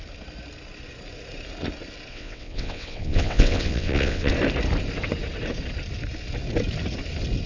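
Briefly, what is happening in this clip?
Mountain bike rolling fast down a rocky dirt trail: wind rumbling over the microphone in swells that rise and fall with speed, over the crunch of tyres on gravel and the rattle of the bike.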